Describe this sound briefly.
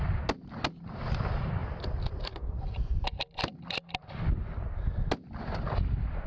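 Gunshots fired repeatedly at feral pigs, many sharp cracks, several in quick succession, with a loud rushing noise between them.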